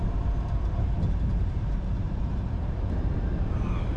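Semi-truck driving down the road: a steady low rumble of engine and road noise.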